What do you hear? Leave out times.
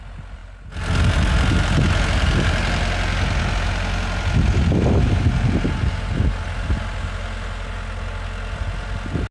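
Massey Ferguson 375 tractor's four-cylinder diesel engine running under load as it pulls a disc plough through the soil.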